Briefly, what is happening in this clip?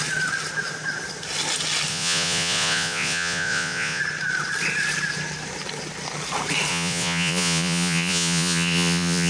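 Short high chirping animal calls, repeated in runs, over faint outdoor background.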